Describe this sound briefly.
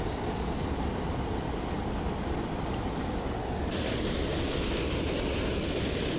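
Steady rush of creek water with a low rumble of wind on the microphone.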